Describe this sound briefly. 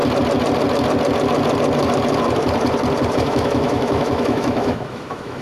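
Domestic sewing machine stitching in two runs during free-motion ruler quilting of straight crosshatch lines.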